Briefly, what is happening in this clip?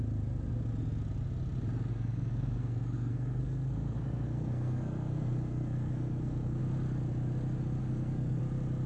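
ATV engine running steadily at trail-riding speed, its pitch rising and falling a little with the throttle.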